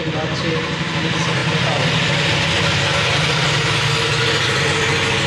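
A motor vehicle's engine passing nearby, swelling to its loudest about four seconds in and then fading, over a steady low hum.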